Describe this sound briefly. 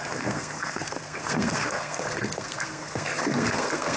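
Wooden oars rowing a small metal skiff.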